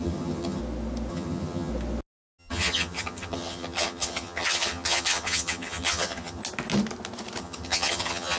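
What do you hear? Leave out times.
Foil and plastic snack wrappers crinkling and tearing as they are handled and opened.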